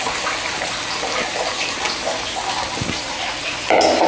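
Chopped onion, capsicum, green chilli and garlic frying in hot oil in a kadai with a steady sizzling hiss. Near the end a metal ladle scrapes and clatters against the pan as the vegetables are stirred.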